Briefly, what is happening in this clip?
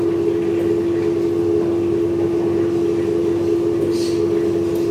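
A steady electric hum from a kitchen appliance motor.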